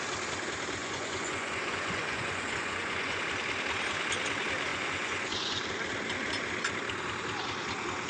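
Tractor diesel engine running steadily at idle close by, with no revving.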